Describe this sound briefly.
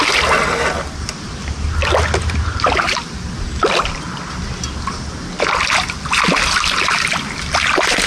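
Creek water splashing and sloshing in a handful of irregular, sharp splashes, in the shallows where a hooked fish is being played and landed.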